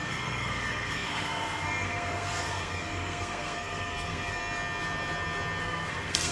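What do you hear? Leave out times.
VGR V682 cordless hair clipper running with a steady electric buzz, broken by a few brief clicks.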